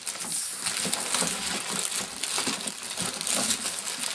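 Plastic packaging crinkling and rustling while the snowblower's handle is handled and pulled up, a dense run of small crackles.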